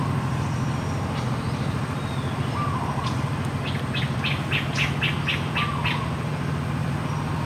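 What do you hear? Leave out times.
Forest birds calling.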